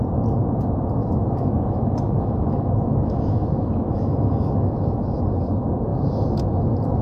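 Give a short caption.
Steady low rumble of a truck, heard from inside its cab, with a few faint clicks.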